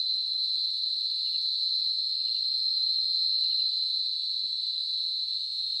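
A dế cơm (short-tailed cricket, Brachytrupes portentosus) singing: one loud, unbroken, high trill that holds a steady pitch.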